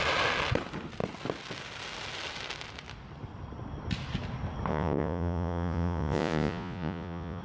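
Aerial fireworks shells bursting overhead: a run of sharp bangs, the loudest about six and a half seconds in, with a short hissing rush about half a second in.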